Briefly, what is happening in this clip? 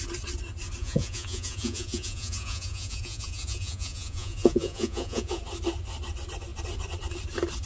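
Never Dull polishing wadding rubbed briskly back and forth on a damascus steel knife blade.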